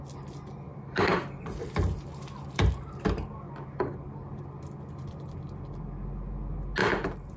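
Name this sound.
frying pan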